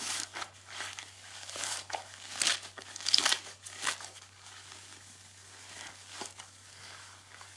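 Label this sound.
slime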